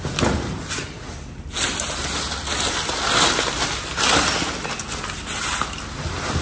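Plastic bubble wrap crinkling and rustling in irregular bursts as it is handled and stuffed into a foam shipping box as padding.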